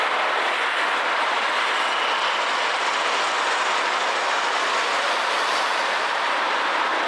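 Steady city street traffic noise: vehicles idling at a junction while cars pass across, with no single sound standing out.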